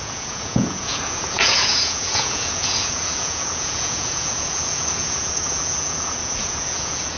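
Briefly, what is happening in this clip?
Steady high hiss of air through a floor pump's hose at the motorcycle's tire valve.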